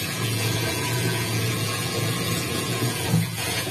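Water running from a kitchen tap in a steady rush, briefly interrupted about three and a half seconds in.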